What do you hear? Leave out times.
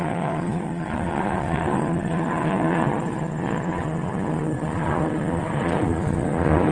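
Aircraft engine droning overhead, steady and slowly growing louder.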